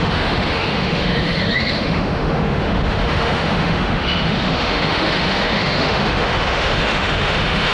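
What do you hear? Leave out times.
Small waves washing onto a flat muddy beach.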